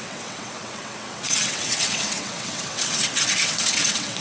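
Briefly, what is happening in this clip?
Kitchen handling sounds.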